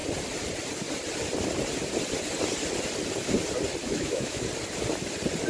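Strong typhoon wind buffeting the microphone: a steady low rushing noise that swells and falls in gusts.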